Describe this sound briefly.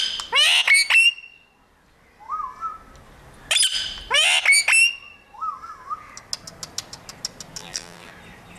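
Indian ringneck parakeets squawking: about six loud, sharp calls that drop in pitch, some in quick clusters, with softer chattering between them. Runs of quick clicks come in the later part.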